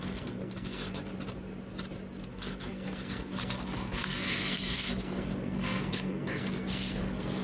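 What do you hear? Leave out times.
Sheet of origami paper rustling and sliding under the hands as it is folded and creased, on and off, over a faint steady low hum.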